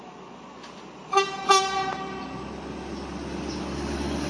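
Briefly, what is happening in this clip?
Diesel locomotive of a freight train sounding its horn on approach: one short blast.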